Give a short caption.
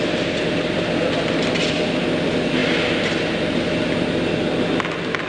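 Steady background noise of an indoor tennis hall, dense and low-pitched, with a few faint sharp ticks.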